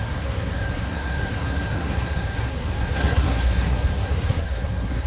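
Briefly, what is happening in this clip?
Amtrak GE P42DC Genesis diesel-electric locomotive running while standing at the platform.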